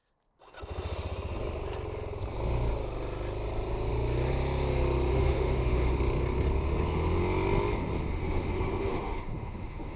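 Suzuki DR-Z400S single-cylinder four-stroke engine running as the motorcycle rides along, starting about half a second in. Its note wavers and climbs a little through the middle, then eases near the end as the throttle comes off.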